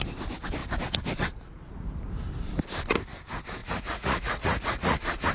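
Handling noise on an action camera's microphone: irregular rubbing, scraping and knocking in two runs, over a low rumble.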